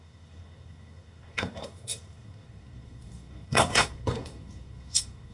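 Beads and small tools being handled on a work table while a cord is knotted: a scattering of sharp clicks and taps, the loudest pair about three and a half seconds in.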